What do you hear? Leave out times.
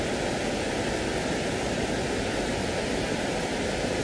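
Steady, unchanging white-noise-like hiss, the constant sleep noise played to soothe a crying baby.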